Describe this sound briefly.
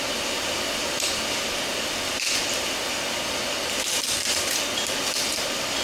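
Fresh lettuce and herb leaves handled and folded by hand: scattered small crinkles and clicks.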